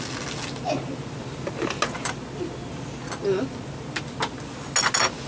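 Small handling sounds on a tabletop: tissue paper rustling and thin wooden sticks being picked up and set down, a few light clicks and taps over a quiet room hum, with the loudest a short crackle about four and a half seconds in.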